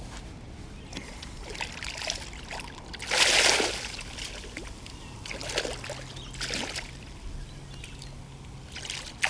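A hooked fish thrashing in the shallows at the water's edge as it is landed, with one loud splash about three and a half seconds in, a couple of smaller splashes after it, and a quick run of splashes near the end.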